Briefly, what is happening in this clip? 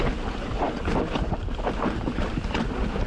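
Mountain bike (a 2023 Ibis Ripmo V2S) running down a dirt downhill trail. Wind buffets the microphone over the tyre noise, and the bike rattles over the bumps with frequent clicks and knocks.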